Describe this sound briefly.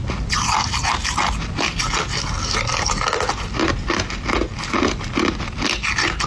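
Hard clear ice being chewed, a steady run of sharp crunches. Underneath, loose ice chunks clink and a plastic bag crinkles as a hand digs through the ice.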